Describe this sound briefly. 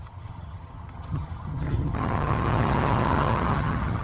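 A hiker's footsteps and walking-pole strikes on rough ground: irregular heavy thuds jolting the pole-held camera.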